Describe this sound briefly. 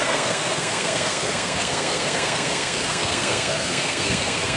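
Steady rushing of water pouring from the pool's wall cascade, an even hiss with no breaks.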